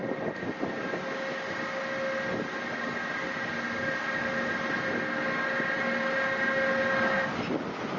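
Electric locomotive hauling a container freight train slowly past, with rumbling from the wheels and a steady high-pitched chord of several tones that cuts off suddenly near the end.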